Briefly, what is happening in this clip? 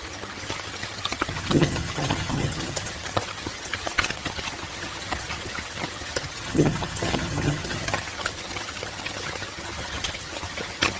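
Steady rain hiss.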